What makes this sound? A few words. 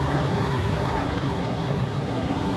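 engine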